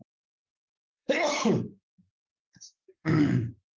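A man coughing twice, about two seconds apart, each cough about half a second long.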